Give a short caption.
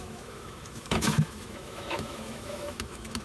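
Honey bees buzzing in a steady hum.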